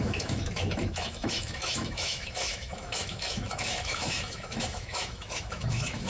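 Pigs drinking from nipple waterers on a PVC water line: rapid, irregular clicking of the drinker valves with water sounds. A short low thump comes about five and a half seconds in.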